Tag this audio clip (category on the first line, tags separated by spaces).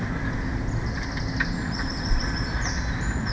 Soundscapes > Nature
alice-holt-forest artistic-intervention data-to-sound modified-soundscape nature raspberry-pi sound-installation weather-data